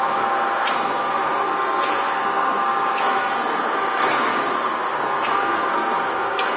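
CNC spring coiling machine running steadily as it feeds and coils stainless steel wire into rectangular compression springs, with a steady mechanical hum. A sharp click comes about once a second as each finished spring is cut off the wire.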